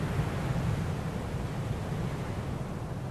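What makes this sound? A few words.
ocean waves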